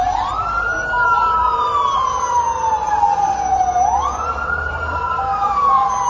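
Emergency vehicle sirens wailing. One siren rises quickly and then falls in a long, slow glide, repeating about every four seconds. A second siren sounds alongside it.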